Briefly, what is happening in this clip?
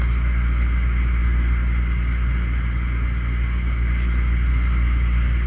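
Steady low electrical hum of room tone with a faint steady high tone above it, and a few faint ticks.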